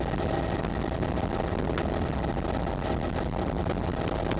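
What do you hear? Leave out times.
Helicopter turbine and rotor noise heard from inside the cabin with the doors off: a steady drone with high, even whining tones.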